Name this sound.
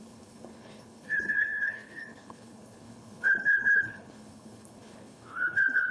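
whistling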